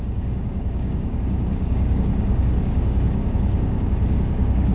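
Detroit DD15 diesel truck engine running steadily at a raised idle of about 1,250 rpm during a parked DPF regeneration.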